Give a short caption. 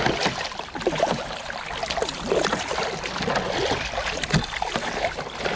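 Double-bladed kayak paddle strokes dipping into the water, with steady splashing and trickling along the hull.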